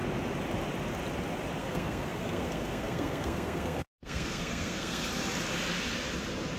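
Heavy rain hissing steadily on wet pavement and running water. The sound is cut off twice by brief silences, and after the second break it turns brighter and more hissing, like runoff streaming along a road edge.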